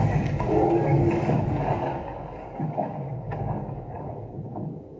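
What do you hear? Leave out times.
Film sound mix of deep booming thuds and low rumbling.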